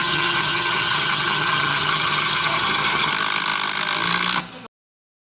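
DeWalt 12V cordless driver running steadily under load, driving screws into stacked wooden boards. The sound stops suddenly near the end.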